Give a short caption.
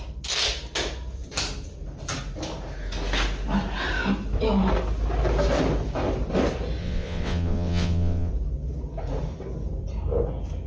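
Handling noises of party decorations being put up: scattered clicks, taps and rustles throughout, with some faint muttering.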